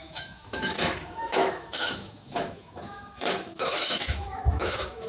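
Long steel spoon scraping and knocking against a metal cooking pan while stirring a dry potato curry, about two strokes a second, with a longer scrape about four seconds in.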